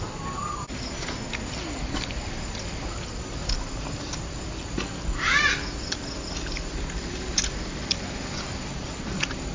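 Insects chirring in a steady high-pitched drone, with a few sharp clicks, a short pitched call about halfway through and a brief voice near the end.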